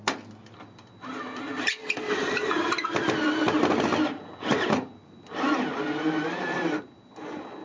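Cordless drill driving a hidden gutter hanger's screw into the fascia board, its motor whine wavering under load: a long run of about three seconds, a short burst, then another run of about a second and a half.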